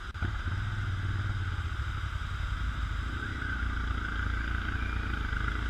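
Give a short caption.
Motorcycle on the move, with steady wind rush and a low engine drone.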